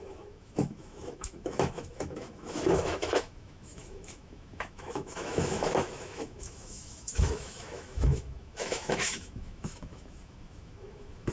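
Unboxing handling noise: a plastic-sleeved monitor panel is slid out of its cardboard box, with crinkling plastic, rustling card and scattered light knocks. Two dull thumps come about two-thirds of the way through.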